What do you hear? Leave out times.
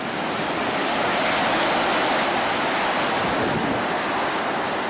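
Sea water rushing and churning, with wind noise.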